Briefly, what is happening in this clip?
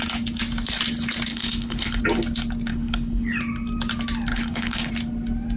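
Foil Pokémon booster pack wrappers being torn open and crinkled in the hands, in three louder bouts of crackling with lighter rustles between, as the cards are pulled out.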